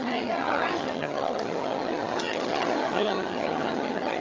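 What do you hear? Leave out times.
Many overlapping voices of spectators talking at once: a steady crowd chatter.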